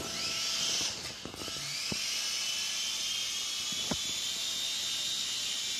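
Syma X1 toy quadcopter's small electric motors and propellers whining at a high pitch. They spin up, dip briefly after about a second, then spin up again and hold steady. Two light knocks come about one and a half and three and a half seconds in.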